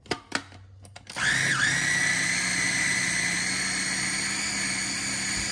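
A few light clicks, then about a second and a half in an electric food processor's motor starts and runs steadily with a high whine, its blades chopping soaked chickpeas with parsley, onion and garlic into falafel mix. Its pitch dips briefly just after starting, then holds.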